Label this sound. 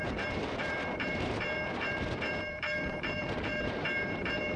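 railroad bell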